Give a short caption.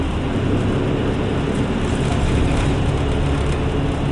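City bus running, heard from inside the passenger cabin: steady engine drone and road noise.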